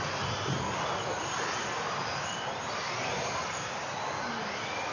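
Several electric off-road RC racing cars lapping together: a steady din of motor and tyre noise, with faint motor whines gliding up and down as the cars speed up and slow down.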